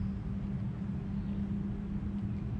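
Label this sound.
engine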